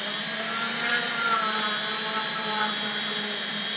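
Dremel rotary tool running steadily with a whine, its bit mixing Gorilla Glue in a small paper cup; the tone wavers slightly as the bit works through the glue.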